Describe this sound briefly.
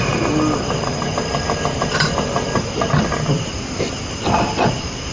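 Crickets and other night insects chirring steadily, with scattered clinks, taps and knocks of metal cups, a spoon and camping gear being handled on a camp table.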